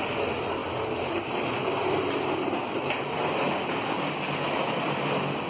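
Steady, even rushing hum inside an airport passenger boarding bridge at a parked airliner: the noise of aircraft and air-handling machinery.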